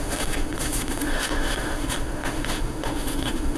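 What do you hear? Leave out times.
Plastic blister packaging and card being handled, crinkling, with scattered light clicks and taps, over a faint steady hum.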